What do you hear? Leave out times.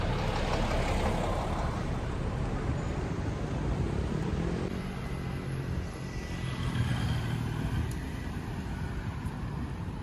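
A boat engine running steadily.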